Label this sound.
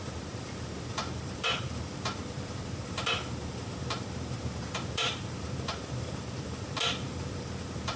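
wood stove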